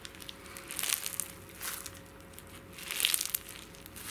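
Clear fishbowl slime full of small plastic beads squeezed and kneaded by hand, the beads crunching and crackling in a few irregular bursts, loudest about three seconds in.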